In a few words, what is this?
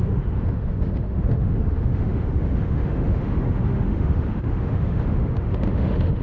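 wind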